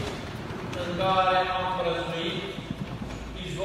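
A man speaking in short phrases, with one sharp knock just after the start.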